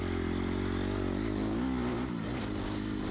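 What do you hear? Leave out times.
Off-road motorcycle engine ridden on a dirt track, its pitch climbing and dropping again and again as the throttle is opened and closed.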